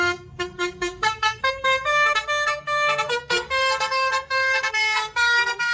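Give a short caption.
A tour bus's basuri horn (the multi-tone 'telolet' horn) playing a tune.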